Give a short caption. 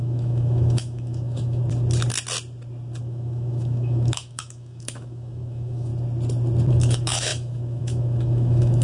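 Clear sticky tape being pulled, peeled and handled in the fingers, giving many short crackling clicks, over a steady low hum.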